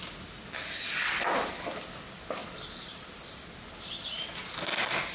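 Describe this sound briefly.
Pages of a hardcover art book turned by hand.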